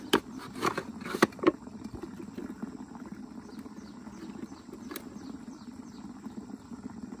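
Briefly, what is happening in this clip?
Water running and trickling steadily at a small muddy spring.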